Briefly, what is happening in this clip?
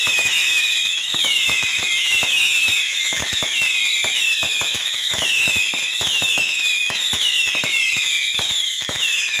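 Firecrackers going off in fast, dense cracking, with repeated high whistling tones that fall in pitch over them.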